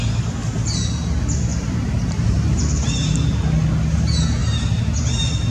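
Short, high, falling chirps repeat every second or so over a steady low hum.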